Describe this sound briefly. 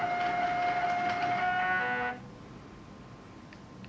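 Stepper motor driving a vertical model railroad traverser upward, running with a steady whine.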